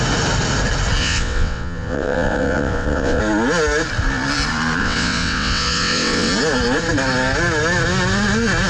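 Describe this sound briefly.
A 125 cc motocross bike's engine revving up and falling back again and again as it is ridden round a dirt track, with wind rushing on the microphone.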